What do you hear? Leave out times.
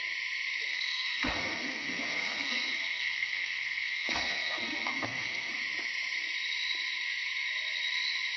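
Steady, shrill chorus of forest insects droning at a high pitch.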